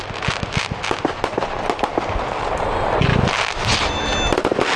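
Fireworks going off in a rapid, irregular series of sharp bangs and crackles, with bursts of hiss in between.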